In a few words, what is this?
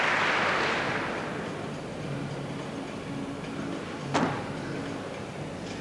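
crowd applause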